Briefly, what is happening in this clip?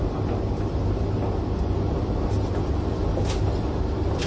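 Front-loading washing machine running: a steady rumble from the drum and motor, with scattered light clicks.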